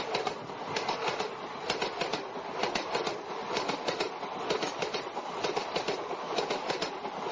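Train running along the rails, its wheels clacking over the rail joints in quick repeated groups over a steady rushing noise.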